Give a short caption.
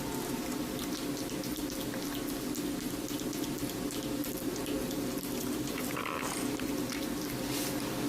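Cat chewing food, a run of quick irregular clicks over a steady low hum.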